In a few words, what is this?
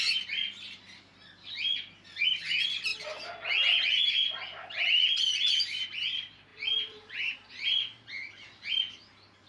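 conure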